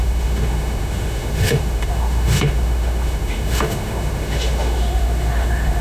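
Kitchen knife cutting through a vegetable onto a plastic cutting board: three separate chops, about a second apart, starting about one and a half seconds in.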